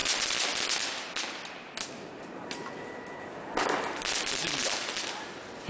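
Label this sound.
fireworks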